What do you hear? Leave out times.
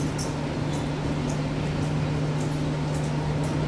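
Gymnasium room sound: a steady low hum, like ventilation, with scattered faint sharp taps of volleyballs being passed and set.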